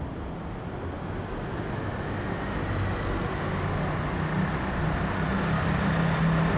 under the high-speed road, Traffic sound
Zoom H2n MS+XY